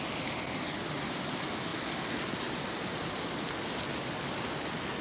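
Flowing water rushing steadily.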